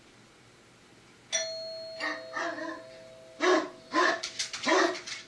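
A two-note ding-dong doorbell chime about one and a half seconds in, the second note lower, ringing on as it fades. About two seconds later a dog starts barking, about four barks louder than the chime.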